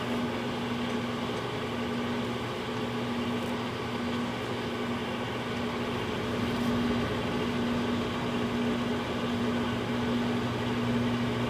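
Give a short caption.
Microwave oven running, with a steady, even electrical hum.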